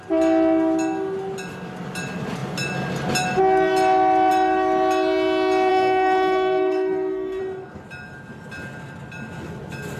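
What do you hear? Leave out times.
Locomotive air horn sounding a chord in the long-long-short-long pattern, the standard signal for a grade crossing. Under and after it is the low rumble of the train running.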